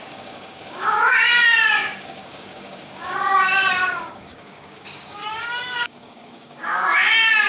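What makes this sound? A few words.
cat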